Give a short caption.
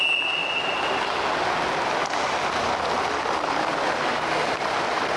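Several quad roller skates rolling on a sport-court rink floor, a steady rolling noise with light clicks of wheels and stops.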